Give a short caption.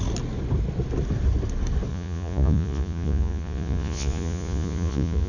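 Wind buffeting the microphone on an open boat at sea, a steady low rumble, with a few sharp clicks along the way.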